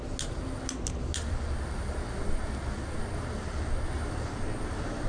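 Butane torch lighter clicked several times before it catches, then its jet flame runs with an uneven rushing for about four seconds while lighting a cigar, ending with a click as it shuts off.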